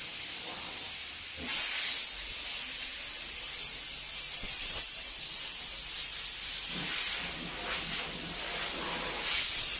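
Compressed air hissing steadily as it blows dust off a car's body in the paint booth before painting. The hiss cuts off suddenly near the end.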